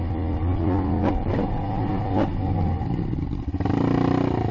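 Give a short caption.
Dirt bike engine heard close up from the bike while riding a muddy trail, revving up and down with the throttle.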